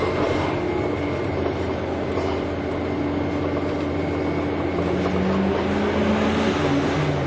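Orion VII Next Generation low-floor hybrid bus running, heard from inside the passenger cabin: a steady drive drone with a sustained humming tone and a fainter high whine. A lower tone shifts up and down in pitch over the last few seconds as the bus changes speed.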